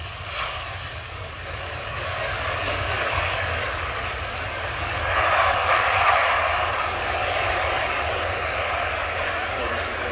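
Jet engines of a Boeing 757-300 running as the airliner rolls along the runway. The steady rush swells to its loudest about six seconds in, over a constant low rumble.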